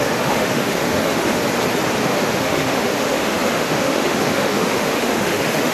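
Shallow floodwater rushing steadily over rocks: the overflow of a reservoir filled to the brim and spilling over its waste weir.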